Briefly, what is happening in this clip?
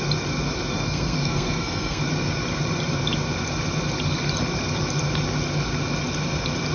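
Thin stream of water running from a bathroom sink faucet into the basin, a faint steady trickle with a few small drip-like ticks.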